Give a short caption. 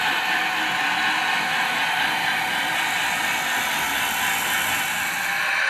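H0-scale model trains running: the steady mechanical whirr and rattle of model locomotive motors and wheels rolling over the track.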